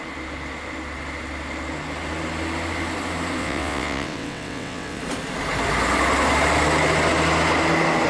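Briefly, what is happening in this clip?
Class 810 diesel railbus coming into the station and passing through without stopping.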